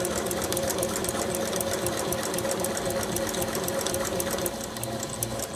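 Electric sewing machine running steadily, a steady motor hum under a fast, even ticking of the needle as it sews a straight stitch through fabric. It quietens about four and a half seconds in and cuts off abruptly just before the end.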